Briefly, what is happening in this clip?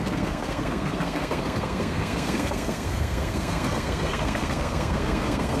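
Freight cars of a CSX mixed freight train rolling past close by: a steady loud rumble of steel wheels on the rails, with repeated clicks throughout.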